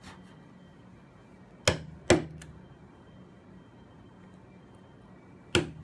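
Hammer blows on a Japanese chisel chopping into wood: two sharp strikes about one and a half seconds in, and two more near the end, each pair followed by a lighter tap.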